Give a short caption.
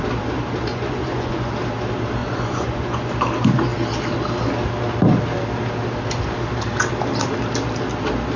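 Close-up eating and drinking sounds: sips and swallows of water, chewing, and a few sharp clicks of glasses and hands on the table, over a steady low hum.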